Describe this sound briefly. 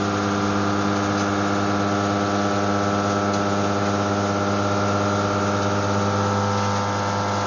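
Walter BLAXX M3024 Heptagon face mill, 63 mm with six inserts, finish-milling 42CrMo4 steel.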